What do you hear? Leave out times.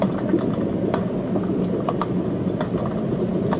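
Underwater river ambience: a dense, steady crackling rattle made of many fine clicks.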